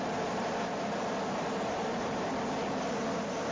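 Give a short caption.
Steady, loud engine and rotor noise of a helicopter heard from inside the aircraft, unchanging throughout.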